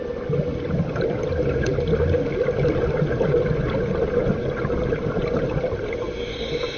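Underwater sound of a scuba diver's regulator, with exhaled bubbles gurgling up past the camera over a muffled, steady rumble.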